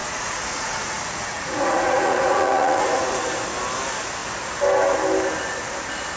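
Air horn of an approaching CSX diesel locomotive, still some distance off, sounding a chord: one long blast starting about two seconds in, then a short blast about five seconds in.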